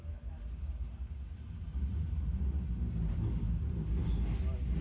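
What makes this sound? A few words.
tram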